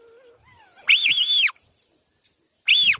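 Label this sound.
duck call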